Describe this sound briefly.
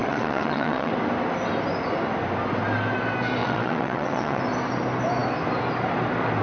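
Steady wash of distant city traffic noise, with faint bird chirps now and then.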